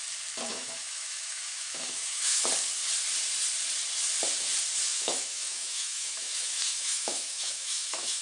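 Onions, tomatoes and freshly added ginger-garlic paste sizzling in hot oil in a kadai, being fried to cook off the paste's raw smell. A ladle scrapes and knocks against the pan about eight times as it is stirred. The sizzle grows louder about two and a half seconds in.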